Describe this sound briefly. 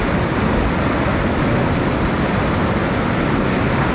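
Loud, steady rush of a whitewater rapid pouring over rocks.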